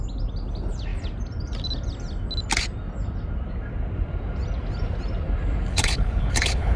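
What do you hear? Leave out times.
Small birds chirping over quiet outdoor background noise.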